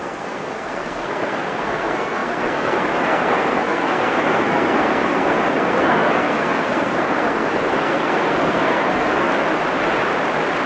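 Atlantic surf washing and breaking over rocks, a steady rush of churning water that swells louder about one and a half seconds in.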